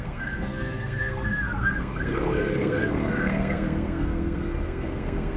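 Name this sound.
vehicle horn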